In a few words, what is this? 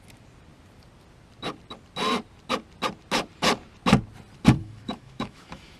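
hand rubbing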